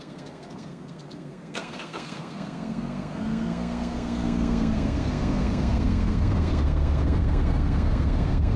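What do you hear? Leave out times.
Motor vehicle running.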